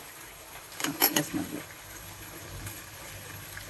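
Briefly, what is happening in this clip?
Lemon being squeezed by hand over a small glass bowl.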